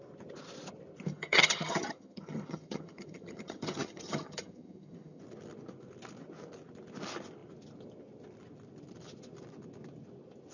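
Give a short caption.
Power drill boring holes through a tin can in about five short bursts, with quieter clicks of handling the metal around them.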